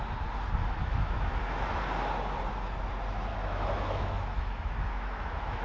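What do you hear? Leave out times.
Heavy highway traffic passing close by: a steady rush of tyre and engine noise as cars go past in the next lane, with the tow truck's own engine humming low underneath.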